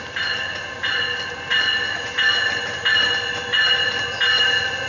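Bell on an arriving passenger train's cab car ringing steadily, about three strikes every two seconds, over the low rumble of the train.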